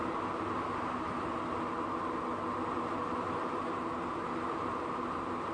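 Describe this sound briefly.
Inside a Montreal Metro Azur rubber-tyred metro train running at steady speed: a constant rumble with a steady hum of several pitches held throughout.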